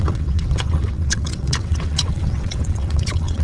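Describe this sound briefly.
A person eating shellfish: chewing and lip smacks, with many short, sharp clicks, over a steady low rumble.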